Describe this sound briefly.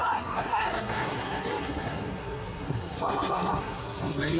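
Footballers' shouts and calls on the pitch of an empty stadium, with no crowd noise.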